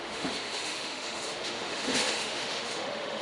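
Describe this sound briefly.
Mercedes-Benz Citaro K city bus driving, heard from inside the passenger cabin: steady engine and road noise with frequent short knocks.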